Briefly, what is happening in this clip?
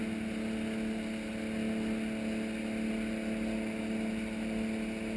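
A flybridge sportfishing boat's engines running steadily at speed.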